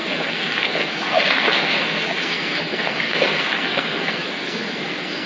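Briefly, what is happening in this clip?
Muddy water sloshing and splashing as someone wades through a flooded rice paddy and gropes in the water with their hands.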